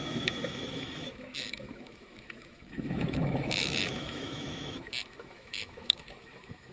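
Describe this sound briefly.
A diver breathing underwater through a scuba regulator.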